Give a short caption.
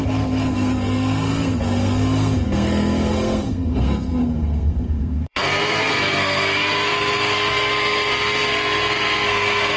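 Engine heard from inside a truck's cab, rising and falling in pitch as it drives along.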